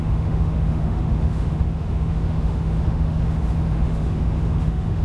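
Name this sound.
vehicle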